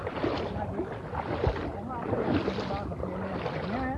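Feet wading through shin-deep floodwater, sloshing and splashing with each stride, about one step a second. Faint voices are heard in the background.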